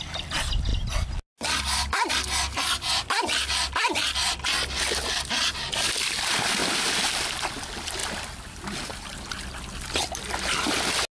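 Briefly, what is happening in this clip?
Staffordshire bull terrier whining and yipping excitedly, with barks.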